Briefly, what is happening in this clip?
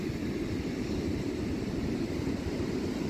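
Steady low rumble of wind buffeting a phone microphone on a beach, mixed with the wash of shallow surf.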